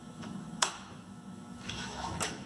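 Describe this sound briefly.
A few light metallic clicks and taps of bolts and washers against a metal engine base plate as they are fitted by hand.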